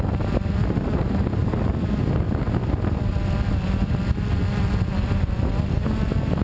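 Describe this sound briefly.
Electric radio-controlled aircraft carrying the camera, its motor and rotors buzzing steadily with wavering pitch, with wind on the microphone.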